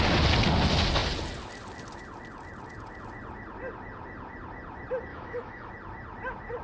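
The tail of an explosion's blast, dying away after about a second and a half, then a car alarm set off by it, sounding in fast repeated sweeps.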